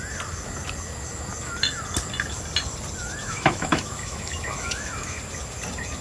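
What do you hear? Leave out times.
Night-time crickets trilling steadily.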